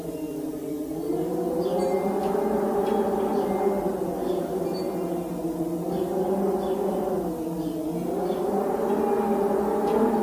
Haunting Arizona Wind 2021
A haunting wind in southern Arizona with windchimes. Recorded at an alpaca farm.
haunting, wind, wind-chimes, field-recording, desert